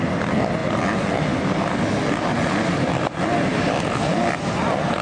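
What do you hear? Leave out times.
Loud, continuous engine noise from a field of motocross motorcycles racing, many engines revving together at high throttle.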